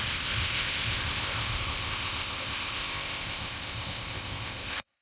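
Air hissing out of a car tyre's valve stem as the valve core is held down with a small screw, deflating the tyre. A steady hiss that cuts off suddenly near the end.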